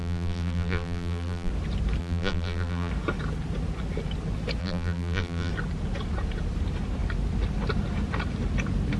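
A person chewing a mouthful of burger with the mouth closed: quiet, irregular small chewing clicks and smacks.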